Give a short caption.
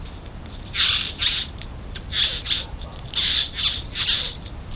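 Young green male satin bowerbird calling at its bower.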